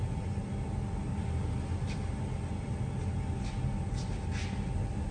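Steady low machinery hum with a thin steady whine above it, and a few short light rattles in the second half as a wheeled wire rack of dough baskets is pulled out of a proofer cabinet.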